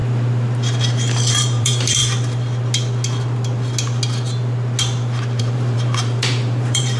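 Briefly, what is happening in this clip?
A spatula scraping and working egg yolks through a metal mesh strainer set over a steel pot, with irregular clinks and scrapes of metal against metal. A steady low hum sits underneath.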